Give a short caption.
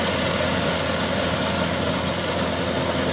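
Claas Columbus combine harvester running as it cuts standing wheat: a steady drone of engine and threshing machinery with several held tones, growing louder as the machine comes closer.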